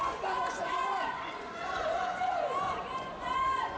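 Indistinct background voices in an arena, several people talking and calling out at once over a low murmur.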